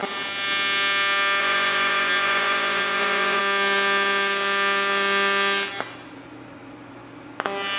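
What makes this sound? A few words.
TIG welder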